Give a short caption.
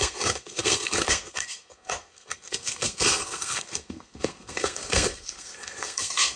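Box cutter slicing through packing tape on a cardboard box: irregular scrapes, taps and tearing of tape and cardboard.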